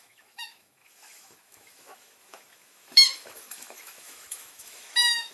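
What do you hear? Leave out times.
A Staffordshire bull terrier chewing a squeaky duck toy, squeezing out about four short, high squeaks.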